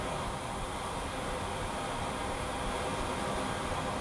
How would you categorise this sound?
Sound effects > Other mechanisms, engines, machines